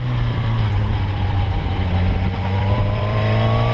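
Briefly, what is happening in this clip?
Sport motorcycle engine heard from an onboard camera while riding, its pitch rising and falling again and again as the rider accelerates and eases off. Steady wind rush runs underneath.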